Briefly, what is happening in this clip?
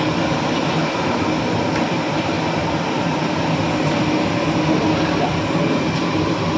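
Steady, unbroken roar of a high-pressure LPG burner firing under a large pot of milk.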